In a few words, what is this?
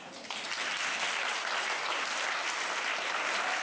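audience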